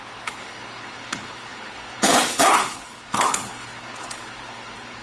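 Metal tools and brake parts being handled during caliper and bracket removal on a car's brake corner: a few light clicks, then three loud, short bursts of metal clatter about two to three and a half seconds in, over a steady shop hum.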